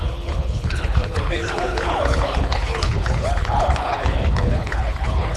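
Football players' voices shouting and calling across an open pitch, unclear and overlapping, over a steady low rumble, with a few light knocks scattered through.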